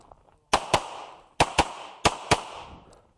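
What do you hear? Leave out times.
Pistol shots fired in quick pairs, about eight pairs.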